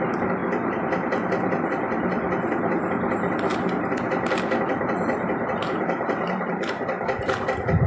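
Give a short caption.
Windmill puzzle cube being turned by hand.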